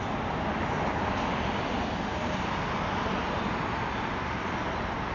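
Steady road traffic noise, an even hiss and rumble with no distinct events.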